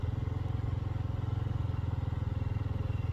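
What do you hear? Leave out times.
Honda Rubicon 500 ATV's single-cylinder engine running steadily as the quad rides along a snowy trail.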